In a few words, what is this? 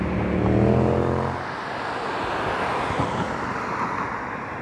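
jet airliner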